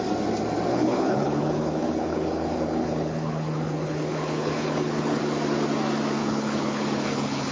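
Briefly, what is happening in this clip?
Twin turboprop engines of a DHC-6 Twin Otter floatplane heard from inside the cockpit, running steadily.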